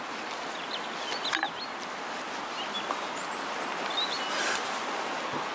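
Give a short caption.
Small axe splitting kindling sticks against a rock.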